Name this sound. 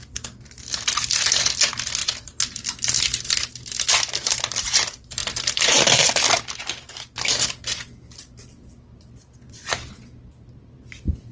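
booster pack wrapper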